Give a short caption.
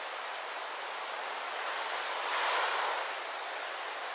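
Small waves lapping and washing up on a sandy beach, in a steady wash of surf with a breeze in palm fronds.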